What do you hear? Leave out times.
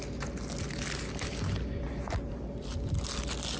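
The thin, crinkly reflective plastic sheet of a SOL emergency bivvy rustling and crackling as it is unrolled and shaken open.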